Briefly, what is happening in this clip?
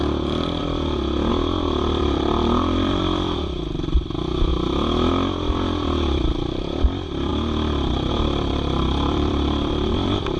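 Off-road motorcycle engine running under the rider, revs rising and falling on a rough climb, with a few short knocks scattered through.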